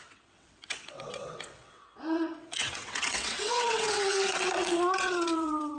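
Small die-cast toy car clattering and rattling down the plastic spiral ramp of a toy parking garage, with sharp clicks. Over it a child's voice holds one long vocal tone that slowly falls in pitch, starting about halfway through.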